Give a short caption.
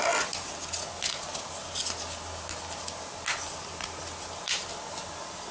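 Plastic K'nex rods and connectors clicking and snapping together as pieces are pressed into place by hand. Scattered small clicks.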